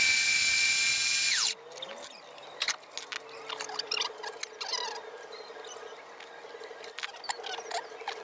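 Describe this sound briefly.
Homemade scroll saw running with a steady high-pitched motor whine as it cuts a wooden board.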